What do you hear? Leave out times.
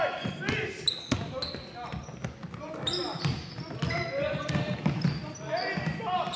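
Basketball game sounds in a large sports hall: a basketball bouncing on the wooden floor among players' and spectators' indistinct shouts and calls, echoing in the hall.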